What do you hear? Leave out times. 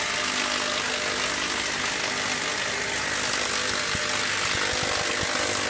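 Bowl cutter running steadily, its high-speed knives chopping meat into a paste in the turning stainless steel bowl: a loud, even hiss over a steady motor hum.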